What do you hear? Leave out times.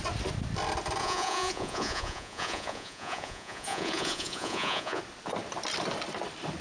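Small rowboat being boarded and rowed away from a dock: irregular knocks and creaks from the hull and oars.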